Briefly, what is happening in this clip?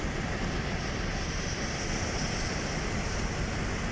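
Steady road and wind noise inside a moving car's cabin.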